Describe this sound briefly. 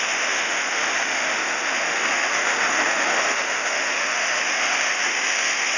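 Crushed-rock railroad ballast pouring from a hopper car and being pushed aside by a steel ballast plow blade, a steady rushing rattle of stones.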